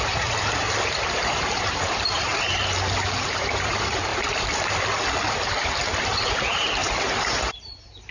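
Shallow creek flowing over gravel, a steady rush of water that cuts off suddenly near the end.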